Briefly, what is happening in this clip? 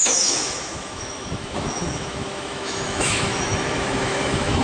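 Jasu G45 one-step injection stretch blow moulding machine running: a loud, steady mechanical din with a faint held tone underneath.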